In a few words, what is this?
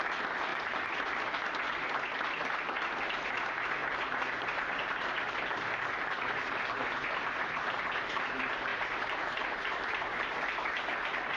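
applause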